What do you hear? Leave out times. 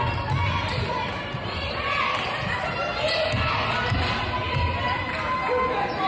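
Basketball bouncing on a hardwood gym floor during play, a string of irregular thuds in a large, echoing gym.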